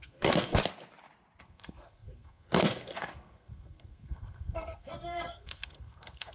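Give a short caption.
Gunshots.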